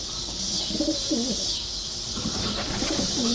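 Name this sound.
pigeon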